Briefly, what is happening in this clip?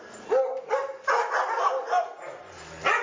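Several dogs barking and whining excitedly, many short pitched calls one after another with brief gaps.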